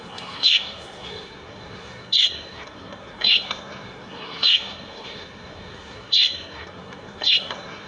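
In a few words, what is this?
bird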